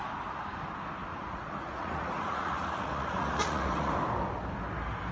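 Dual-carriageway traffic passing below: a steady rush of tyre and engine noise from cars and lorries, rising a little as a car transporter lorry passes close beneath about three and a half seconds in. A brief sharp high sound comes just before it.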